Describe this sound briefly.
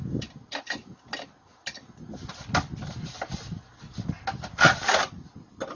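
Irregular metallic clicks, taps and handling knocks of a hand tool working on a two-stroke chainsaw as its muffler is unbolted and taken off.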